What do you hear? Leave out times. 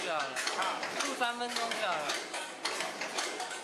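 LAN DEE LD20 one-die, two-punch semi-tubular rivet heading machine running.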